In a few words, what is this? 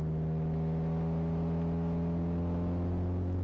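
car engine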